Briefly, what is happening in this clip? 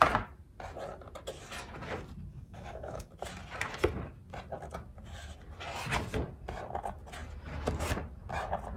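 Paper pages of a spiral-bound sketchbook being handled and turned.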